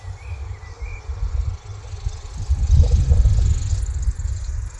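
Radio-controlled 700-size helicopter flying at a distance: a faint steady high hiss from its rotor, over low, uneven rumbling that grows louder about three seconds in.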